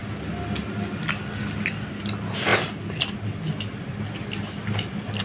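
Close-miked mukbang eating sounds: wet clicks and squishes as fingers mash rice into fish curry gravy, with chewing and mouth smacks and one louder wet smack a little past halfway. A steady low hum runs underneath.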